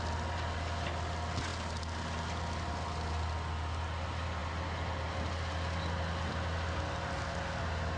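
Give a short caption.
Bobcat skid steer's diesel engine running steadily, driving its EZ Mow 72-inch brush cutter through grass and undergrowth: a constant low hum with a steady higher whine on top.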